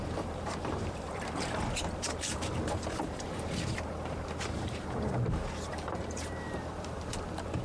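Lobster pot line being hand-hauled over the side of a small open boat: scattered knocks and rubbing against the hull over water noise and a low steady hum, with a few louder knocks about a third of the way in, past halfway and near the end.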